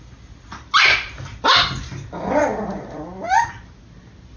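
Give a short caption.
Young puppy giving a string of short, high-pitched barks at its own reflection in a mirror, about ten in all.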